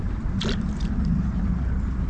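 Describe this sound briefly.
Shallow stream water splashing and sloshing in several irregular bursts as a chub is handled and unhooked in a landing net lying in the water, over a steady low rumble.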